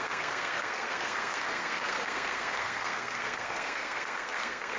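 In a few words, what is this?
audience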